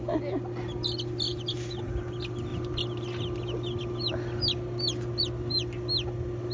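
Baby ducklings and chicks peeping: a run of short, high, shrill peeps that slide downward, coming about two or three a second and growing louder in the second half, over a steady low hum.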